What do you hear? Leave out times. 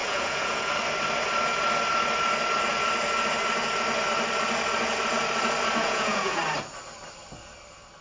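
An electric motor-driven shop machine running steadily with a hiss and a high whine.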